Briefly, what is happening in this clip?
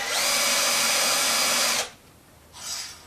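Cordless drill turning a twist bit in an aluminium angle bracket: a few short bursts.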